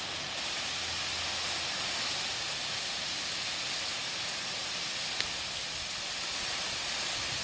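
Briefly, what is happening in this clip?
Steady hiss of wind and rain, even throughout, with a couple of faint ticks.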